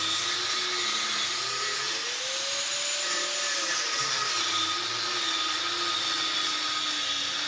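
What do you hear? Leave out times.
Small electric angle grinder running as it grinds through the side of a fan motor's casing. Its pitch sags and recovers again and again as the disc bites into the metal and eases off.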